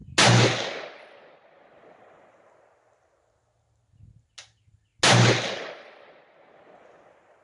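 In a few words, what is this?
rifle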